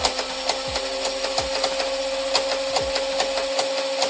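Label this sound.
toy blaster motor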